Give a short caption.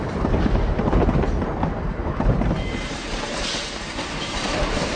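Southern Pacific 18, a 1911 narrow-gauge 4-6-0 steam locomotive, working past with rhythmic exhaust chuffs.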